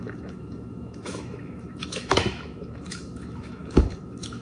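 People eating a seafood boil with their hands: chewing and biting into corn on the cob and shellfish, with wet smacking and small clicks. A sharp thump comes about four seconds in.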